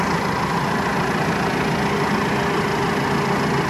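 Deutz-Fahr 6135C tractor's four-cylinder diesel engine idling steadily.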